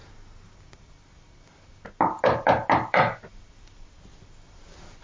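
Knocking on a front door: a quick run of five sharp raps, the last one the loudest.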